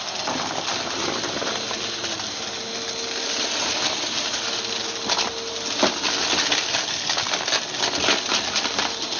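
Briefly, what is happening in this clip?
Upright bagless vacuum cleaner running on carpet, its brushroll crunching through scattered dry debris. Steady motor hum and rush of air with constant crackling, clicking and rattling as the bits are sucked up.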